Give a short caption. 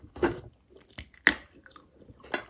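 Dry chalk dipped in clay paste being bitten and chewed.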